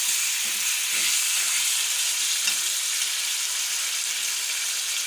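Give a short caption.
Chicken pieces sizzling in hot oil in a metal pot while a metal spoon stirs them.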